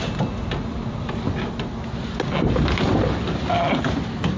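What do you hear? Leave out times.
Scattered metal clinks and knocks of tools and nuts being handled at a car's rear shock absorber top mount, worked from inside the trunk.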